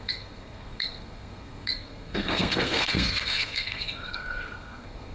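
Three short clicks about a second apart, then a second or so of thin plastic bag crinkling as the bagged glass marbles are handled.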